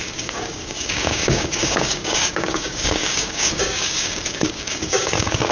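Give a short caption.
Hands squeezing and crushing packed baking soda: a dense, soft crunching and crackling.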